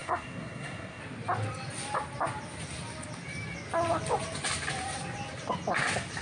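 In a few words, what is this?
chicken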